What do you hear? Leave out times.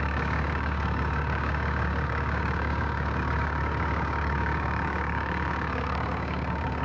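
John Deere 7810's six-cylinder diesel engine idling steadily.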